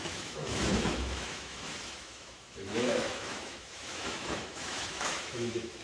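Clear plastic wrapping crinkling and rustling as a large vinyl crash pad is pulled free of it and out of its cardboard box. Two brief vocal sounds come in, about three seconds in and near the end.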